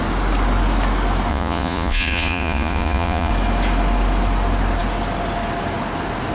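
Transport for Wales diesel multiple-unit passenger train running slowly past the platform with a steady low rumble. A short, sharp air hiss comes about two seconds in.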